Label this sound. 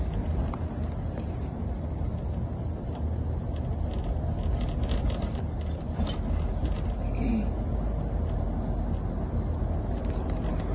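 vehicle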